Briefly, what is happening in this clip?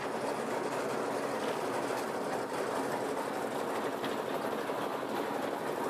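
A drum concrete mixer running steadily and loudly, its engine going as the turning drum tumbles the concrete mix of gravel, sand and cement.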